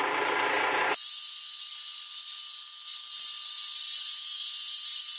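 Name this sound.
power tool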